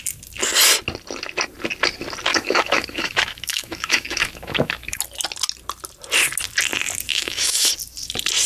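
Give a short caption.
Close-miked eating of a glazed grilled whole chicken leg: biting, tearing the meat off the bone, and wet, sticky chewing, with dense clicks and smacks throughout.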